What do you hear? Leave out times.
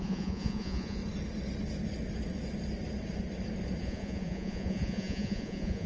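Tractor-driven thresher running steadily under a Fiat tractor's diesel engine: a continuous loud, even mechanical drone of engine and threshing drum.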